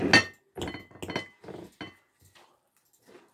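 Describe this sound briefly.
Close-miked eating sounds.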